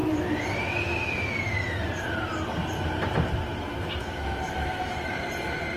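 Keio Series 5000 electric commuter train running, heard from inside the car: a steady rumble of wheels on rail with the whine of its VVVF inverter drive. One whine arches up and falls away about half a second in, there is a single click around the middle, and another tone rises near the end.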